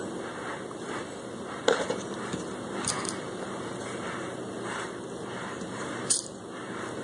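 Steady low room hiss with a few light clicks and taps from plastic toy blocks being handled, the loudest about one and a half seconds in and another near the end.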